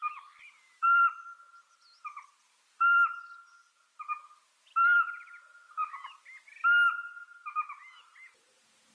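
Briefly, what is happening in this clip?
Pygmy owl calling: a long series of clear whistled notes.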